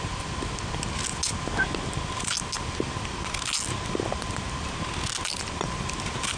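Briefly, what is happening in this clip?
Wood campfire crackling.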